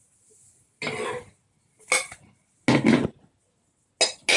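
Spatula scraping under a cooked roti on a tawa, then several sharp clinks and knocks of kitchen utensils and a dish as it is moved to a plate. The scrape comes about a second in; the clinks come singly and in small clusters around two and three seconds in and near the end.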